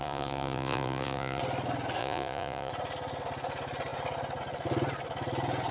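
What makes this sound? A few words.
ATV engine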